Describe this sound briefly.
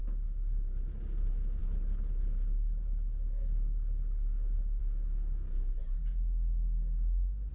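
Double-decker bus engine running as the bus drives, with a low, steady rumble heard from inside the upper deck.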